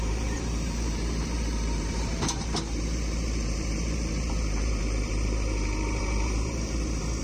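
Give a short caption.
JCB backhoe loader's diesel engine running steadily while the backhoe digs and loads soil.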